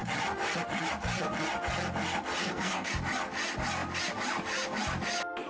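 Hand saw cutting through a wooden log in quick, even back-and-forth strokes, about four or five a second, stopping near the end.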